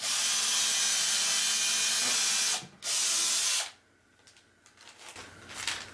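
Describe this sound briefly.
Cordless drill in a portable drill guide boring into a wooden block.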